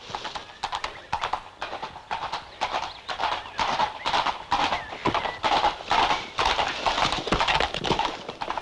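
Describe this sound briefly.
Horse's hooves clip-clopping in a quick, uneven rhythm on a paved road.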